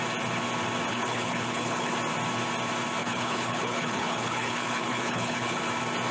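Metal lathe running steadily with its four-jaw chuck spinning, making a steady hum while the tool takes a light facing cut of about five thousandths on a stainless steel rifle barrel's tenon shoulder.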